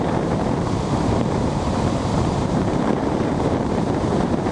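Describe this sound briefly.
Steady, loud rush of airflow and wind noise on the microphone in a glider cockpit in flight.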